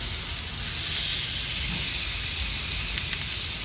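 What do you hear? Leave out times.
Tomahawk steak sizzling on grill grates.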